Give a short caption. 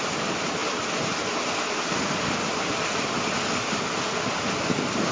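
Steady outdoor riverbank ambience: an even hiss of wind and flowing river water, with no distinct events.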